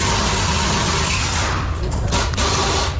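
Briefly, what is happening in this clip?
A pneumatic impact wrench runs on the front driveshaft's axle nut at the wheel hub.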